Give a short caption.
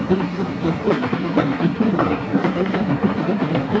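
BR Standard Class 4 2-6-4 tank locomotive No. 80104 pulling away with its train, its exhaust beating steadily and quickening slightly.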